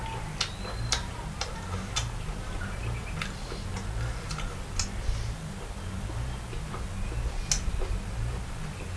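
Scattered sharp clicks of eating utensils against a metal bowl and tray, at irregular intervals, over a low background hum.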